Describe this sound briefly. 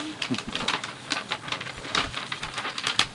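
Wrapping paper crinkling and tearing as a large present is unwrapped: a run of quick, irregular crackles and rips.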